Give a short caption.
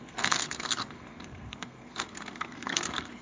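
Clear plastic zipper bag crinkling as grape clusters are dropped into it and the bag is handled.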